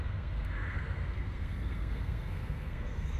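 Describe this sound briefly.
Steady low outdoor rumble.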